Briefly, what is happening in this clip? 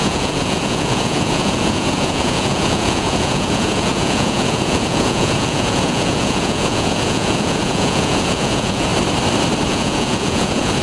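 Whitewater rapids rushing over and around boulders: a loud, steady roar of water.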